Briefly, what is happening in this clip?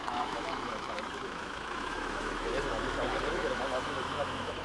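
Ambulance van driving slowly past at close range.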